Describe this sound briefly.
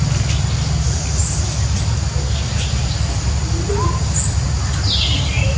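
Forest background sound: a steady low rumble under scattered short, high chirps and calls.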